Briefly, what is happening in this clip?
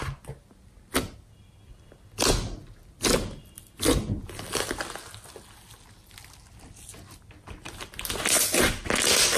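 Hands squeezing, stretching and poking slime: irregular sticky clicks, pops and crackles of trapped air.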